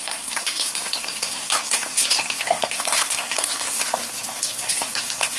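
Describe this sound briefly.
Spiced food cooking in a kadai over a gas flame, sputtering and crackling with irregular pops over a low steady hiss.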